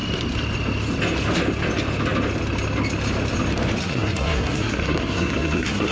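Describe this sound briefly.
Truck hauling a backhoe on a trailer: steady engine rumble and rattling road noise.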